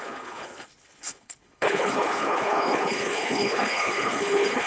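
Pressure-washer spray rinsing a car hood, then a short quiet gap. Just under two seconds in, a loud steady machine noise with a high whine starts abruptly.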